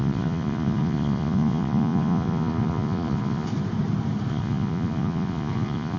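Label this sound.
ambience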